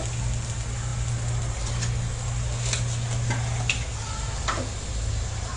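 A little oil heating in an aluminium kadai on a gas stove, giving a few sharp, scattered ticks and pops over a low steady hum.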